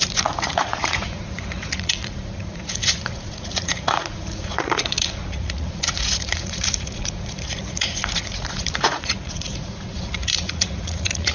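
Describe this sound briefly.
A craft knife blade scraping and cutting into a crumbly bar of soap: irregular crunching and crackling as flakes and chunks break away.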